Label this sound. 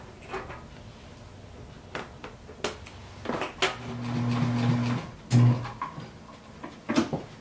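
sewing machine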